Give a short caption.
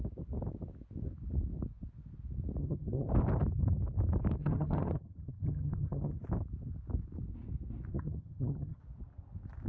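Wind buffeting the microphone.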